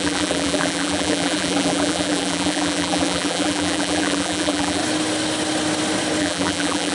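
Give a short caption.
A few knocks and clicks of handling a food processor.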